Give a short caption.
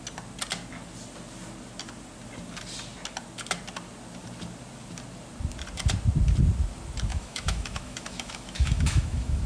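Coloured pencil shading on paper laid on a tabletop: scattered taps and scratches.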